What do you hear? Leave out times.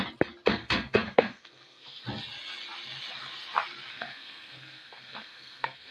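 Dry rice poured into a metal pot of fried vermicelli.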